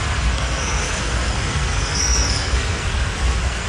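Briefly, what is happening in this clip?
Outdoor ambience: a steady low rumble and hiss.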